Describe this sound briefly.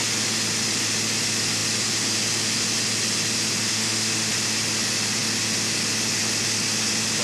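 Steady drone of a private aircraft's engine and propeller heard inside the cockpit, loud and unchanging, with a constant hiss of cabin and air noise.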